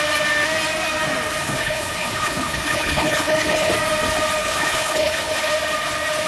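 Electric motor of an FT009 remote-control racing boat whining at a steady high pitch as the boat runs at speed across the water.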